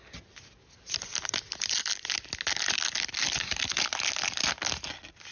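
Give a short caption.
The foil wrapper of an NBA Hoops Premium Stock trading-card pack being torn open and crinkled by hand.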